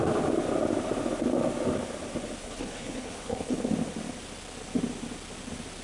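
Thunder from a nearby lightning strike: a sudden loud crack just after the start, then a rolling rumble that swells again several times and dies away.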